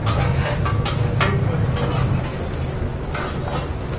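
Food-stall ambience: a steady low hum with scattered short clinks and clatter of dishes and utensils.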